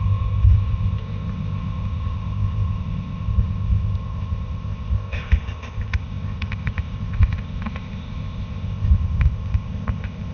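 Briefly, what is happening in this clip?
Airbus A320 cabin noise while taxiing: a steady low rumble from the engines and rolling gear.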